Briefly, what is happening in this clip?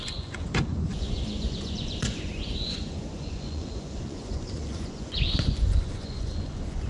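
Thin cord being pulled taut and wrapped around logs by hand: irregular rasps and rustles of cord, sleeves and dry leaves.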